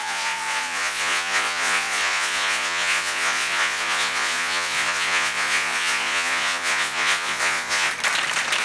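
A crowd applauding with steady, dense clapping, with a voice calling out over it at the start.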